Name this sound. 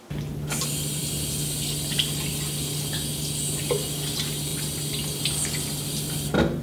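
water tap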